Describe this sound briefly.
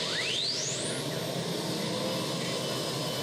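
Modified pulling tractor running at full power under load, its pitch wavering as the revs rise and fall.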